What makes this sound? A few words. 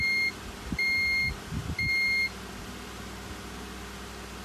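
alarm beeper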